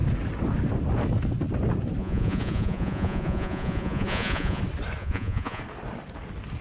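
Wind buffeting the bike-mounted camera's microphone over the rumble and rattle of a mountain bike riding a frozen forest trail, with a short hissing scrape about four and a half seconds in.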